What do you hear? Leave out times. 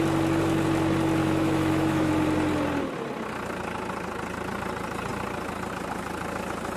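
Deutz-Fahr Agroplus 90 F tractor's diesel engine running as the tractor drives.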